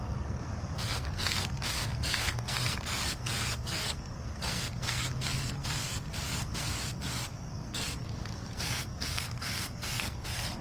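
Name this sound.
spray paint can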